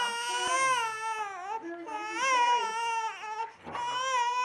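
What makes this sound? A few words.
baby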